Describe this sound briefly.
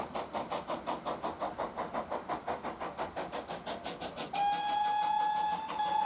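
Steam locomotive approaching under power, its exhaust beating in a rapid, even rhythm.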